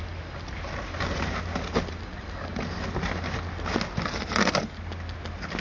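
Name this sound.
cardboard box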